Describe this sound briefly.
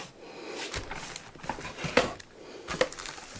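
Hands pressing and smoothing a paper sheet onto the wet foam sponge of a wet palette: faint rustling and crinkling of damp paper with a few soft taps.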